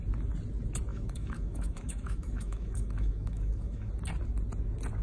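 Baby macaque sucking milk from a feeding bottle: a quick, irregular run of small wet clicks and smacks, over a steady low rumble.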